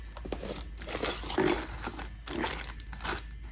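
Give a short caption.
Hands packing a cardboard box: paper and a plastic bag rustling and crinkling, with cardboard scrapes and sharp knocks, in irregular bursts.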